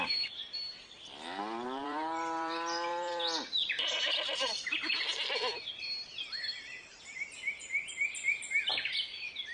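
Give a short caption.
Cattle mooing, a string of long calls.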